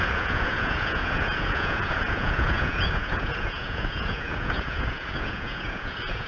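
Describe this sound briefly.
Wind and rain on an outdoor nest-cam microphone: a steady rushing noise that swells in gusts, with low rumbling buffets.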